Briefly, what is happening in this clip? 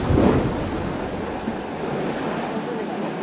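Wind buffeting the microphone over the sound of sea water washing against a concrete breakwater.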